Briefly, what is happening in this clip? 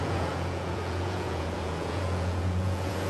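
A steady low rumble with an even hiss over it, the kind heard from road traffic or an idling engine.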